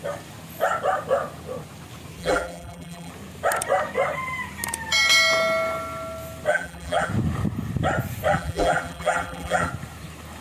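A dog barking repeatedly in quick clusters of three or four barks. A bell-like ring, the loudest sound, sounds once a little before the middle and fades over about a second and a half.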